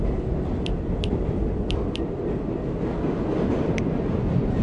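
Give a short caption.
Steady low rumble of a subway train running, heard from inside the car.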